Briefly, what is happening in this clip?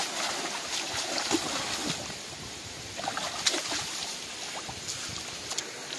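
Shallow stream water flowing, with splashes and sloshing as hands grope through the water among rocks.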